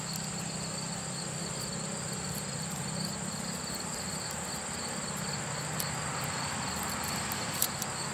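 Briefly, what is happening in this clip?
Insects chirping steadily.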